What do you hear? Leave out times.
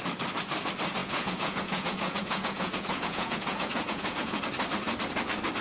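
Two Caprotti-valve-gear steam locomotives, BR Standard Class 5 No. 73129 and three-cylinder BR Standard Class 8 No. 71000, double-heading a passenger train as they pull away, with a rapid, continuous stream of exhaust beats and steam hiss.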